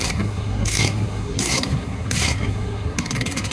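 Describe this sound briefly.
Half-inch-drive flex-head ratchet clicking in short runs as its handle is swung back and forth to loosen a 15 mm wiper-arm nut.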